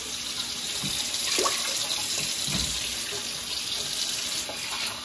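Kitchen tap running steadily, a continuous rushing hiss of water, with a few faint knocks partway through.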